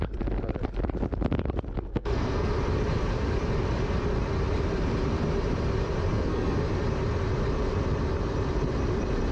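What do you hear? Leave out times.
Wind rushing over the microphone and tyre noise of a bicycle being ridden: a loud, steady rush with a steady hum.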